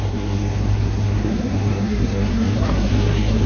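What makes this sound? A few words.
electric outboard motor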